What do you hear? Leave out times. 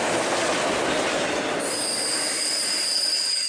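Freight cars of a long freight train (autoracks and a tank car) rolling past close by: a loud, steady rumble of steel wheels on the rails.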